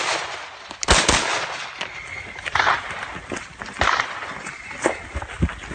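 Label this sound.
gunshot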